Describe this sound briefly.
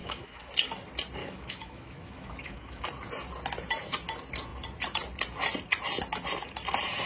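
Close-miked eating: wooden chopsticks clicking against a ceramic bowl, with chewing of braised chicken feet and rice. Sharp clicks run throughout.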